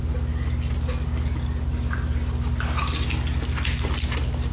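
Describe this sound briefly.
Mukbang eating sounds of a seafood boil eaten by hand: a dozen or so short sharp smacks and clicks from chewing and from peeling shrimp, scattered over a steady low hum.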